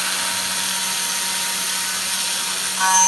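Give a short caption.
CNC router spindle running with its cutter milling letters into a polycarbonate sheet: a steady hum with a high hiss.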